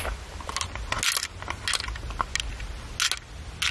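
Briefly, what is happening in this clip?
Plastic packaging crinkling in a series of short, irregular crackles as plastic-wrapped packs of braiding hair are handled, over a low steady hum.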